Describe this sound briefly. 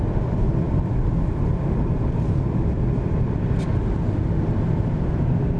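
Steady low rumble of a car driving on an asphalt road, heard from inside the cabin: engine and tyre noise.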